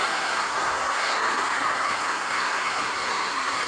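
Steady wind and road noise of a Honda CBF125 motorcycle being ridden along, an even rush with no sudden events.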